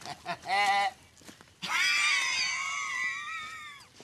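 A short shouted exclamation, then a long, high-pitched scream starting near the middle and held for about two seconds, sliding slightly down in pitch as it fades.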